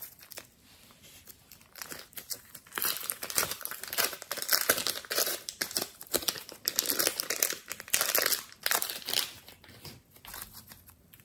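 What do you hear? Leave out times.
Glossy slime being pressed, stretched and kneaded by hand, giving a sticky crackling and clicking.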